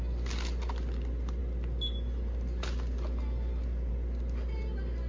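A barcode scanner on a self-checkout kiosk gives one short, high beep about one and a half seconds in as a snack is scanned, over a steady low hum. A few faint clicks come along with it.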